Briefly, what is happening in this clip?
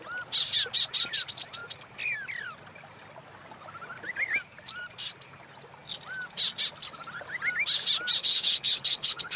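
Female white-rumped shama calling: bursts of fast, high rattling ticks mixed with whistled notes that slide downward, repeated phrase after phrase with short pauses. It is the female's call used to bring male shamas into breeding condition (birahi).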